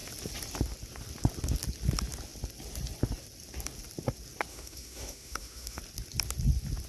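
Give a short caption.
Outdoor ambience of irregular crackling and sharp ticks with scattered low thumps over a steady hiss.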